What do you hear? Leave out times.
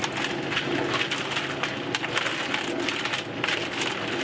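Concrete mixer running, its turning drum rattling and crunching with gravel and concrete mix inside.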